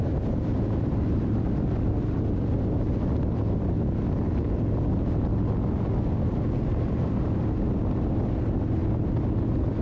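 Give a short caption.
Harley-Davidson motorcycle's V-twin engine running steadily at highway cruising speed, under a constant rush of wind and road noise.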